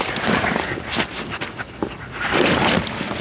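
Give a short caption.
Water sloshing and splashing in a carp cradle as hands work a fish in it. It comes in a few irregular bursts.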